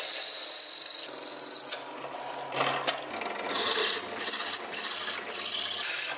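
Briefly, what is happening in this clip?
Drill press running, its bit cutting into the steel tang of a knife with a rough grinding, scraping noise that comes and goes in several spells.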